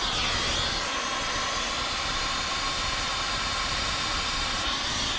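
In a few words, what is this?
torch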